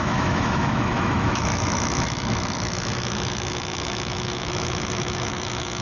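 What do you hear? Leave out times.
Carrier gas package unit running steadily, its draft inducer turning while the furnace retries ignition.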